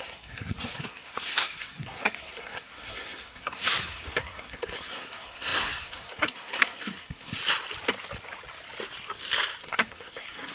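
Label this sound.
water bailing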